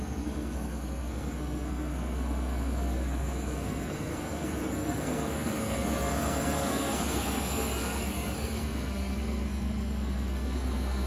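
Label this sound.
diesel train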